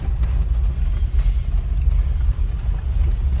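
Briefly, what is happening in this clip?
A vehicle driving slowly over a rough dirt road, heard from inside the cabin: a steady low rumble with scattered small knocks and rattles.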